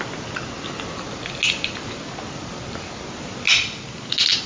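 Cooked crab shell cracking as it is pried apart by hand to get the meat out: three sharp cracks, the loudest about three and a half seconds in, with little else to hear between them.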